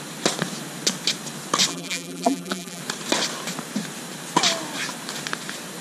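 Tennis rally on a hard court: a string of sharp pops from the ball being struck by racquets and bouncing, about eight in all, unevenly spaced. The loudest crack, about three and a half seconds in, is the near player's forehand.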